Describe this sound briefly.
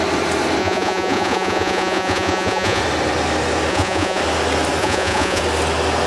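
Bobcat 773 skid-steer loader's diesel engine running steadily under load, with mechanical clatter from the machine as it pushes brush.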